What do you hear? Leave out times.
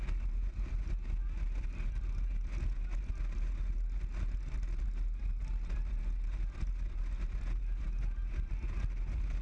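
Motorcycle cruising at a steady speed, heard from on board: a loud, steady low rumble of wind buffeting the microphone together with the engine.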